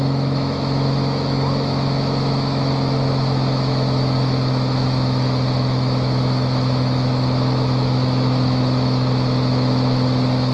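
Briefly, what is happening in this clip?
Piston engine of a single-engine propeller aerobatic aircraft running steadily, a constant drone heard from inside the closed cockpit.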